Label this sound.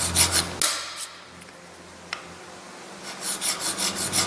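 file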